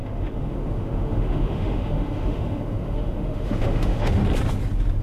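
Low, steady road rumble inside a car, picked up by a dashcam while driving, with a few light knocks about three and a half seconds in. Right at the start, a split second of TV-static hiss with a steady tone.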